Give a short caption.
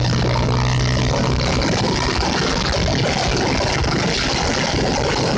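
Motorcycle riding at speed: steady wind rush on the microphone over the engine's low hum.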